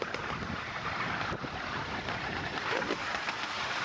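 Recumbent rail vehicle running fast along narrow-gauge track: a steady rattling rush of wheels on rails, with scattered sharp clicks from the rail joints, as it runs into a short tunnel.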